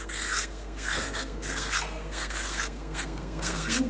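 Marker pen writing on flip-chart paper: a run of short strokes, several a second.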